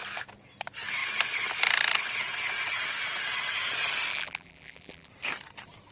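Stacked plastic toy dump trucks rolled over gravelly dirt: a dense, ratchet-like rattling and grinding of plastic wheels and parts. It breaks off briefly about half a second in, runs on for about three more seconds, then stops, leaving a few scattered clicks.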